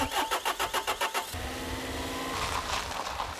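Hymer Swing 494 camper van's engine being cranked by the starter, a quick even churning for about a second and a half, then catching and running, revving up a little as the van pulls away.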